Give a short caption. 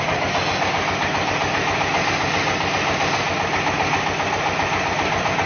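26 hp diesel engine of a mobile circular-saw mill idling steadily with an even low pulse.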